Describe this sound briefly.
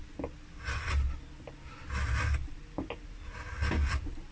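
Carving chisel cutting into linden wood.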